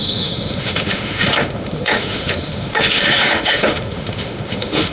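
Metal tongs knocking and scraping against a steel Kadai fire bowl as burning logs and embers are shifted about, with a handful of separate sharp knocks, the loudest about two seconds in.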